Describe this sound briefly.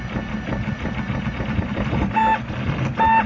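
MendelMax 2 RepRap 3D printer's stepper motors buzzing and whining as the print head moves while printing, over a steady low hum.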